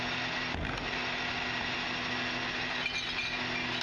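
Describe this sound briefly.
A 1997 Crane Carrier LET garbage truck's diesel engine running with a steady hydraulic whine, with a few sharp metallic knocks as a wheeled cart is hooked onto the Wayne Royal GT rear loader's claw tipper.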